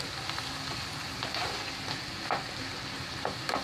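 Diced asparagus and onion sizzling steadily in butter in a frying pan, with a wooden spoon knocking against the pan as it is stirred: a few sharp knocks, the loudest about two and a half seconds in.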